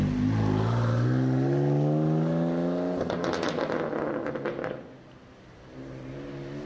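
BMW M4's twin-turbo straight-six accelerating, its exhaust note rising steadily in pitch, then a rapid string of loud exhaust crackles and pops lasting about two seconds. The engine note drops away briefly and then picks up and rises again near the end.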